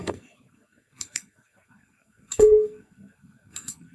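Scattered computer keyboard and mouse clicks: a couple of keystrokes near the start, two light clicks a little after a second, a louder click about two and a half seconds in followed by a brief low ringing tone, and a pair of clicks near the end.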